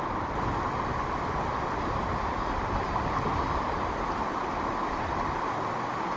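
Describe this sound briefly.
Rushing water of a shallow, stony river riffle.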